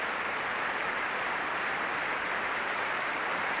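Large concert-hall audience applauding steadily.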